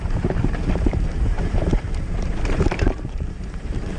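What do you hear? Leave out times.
Mountain bike riding a rough dirt singletrack: tyres running over dirt and stones, with many small knocks and rattles from the bike over the bumps. Heavy wind rumble on the microphone runs underneath.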